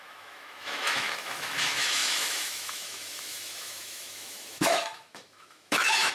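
Tabletop party firework's fuse hissing, starting about a second in and slowly dying away, then a sharp bang as the tube fires. A clatter follows near the end as the ejected party trinkets land and scatter across the wooden table.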